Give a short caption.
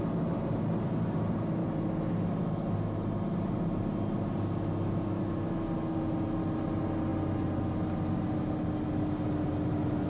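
Inside the cockpit, a Piper Malibu Mirage's turbocharged six-cylinder engine and propeller drone steadily on final approach.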